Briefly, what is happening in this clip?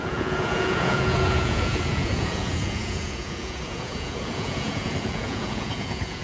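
Freight train passing at speed.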